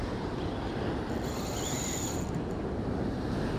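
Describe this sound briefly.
Surf washing onto the beach, with wind buffeting the microphone.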